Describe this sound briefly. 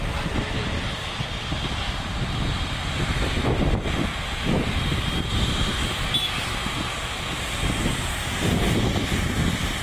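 Boeing 777 jet engines running as the airliner moves on the runway.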